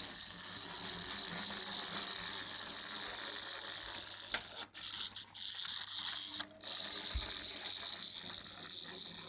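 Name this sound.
clockwork motor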